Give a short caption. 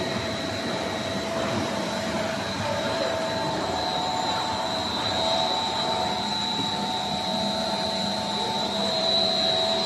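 HDPE/LDPE blown film extrusion line running: a steady whirring machine noise with a high whine.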